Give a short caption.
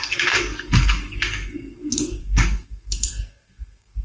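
Computer keyboard keys and mouse buttons clicking: a quick, irregular run of taps.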